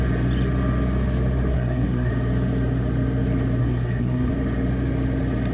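Kubota DC70 combine harvester's diesel engine running at a steady pitch as the machine cuts and threshes rice, fading slightly as it moves away.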